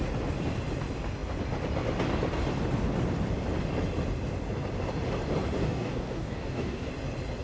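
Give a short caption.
A freight train of empty Railbox boxcars rolling past: a steady rumble with the clickety-clack of wheels running over rail joints.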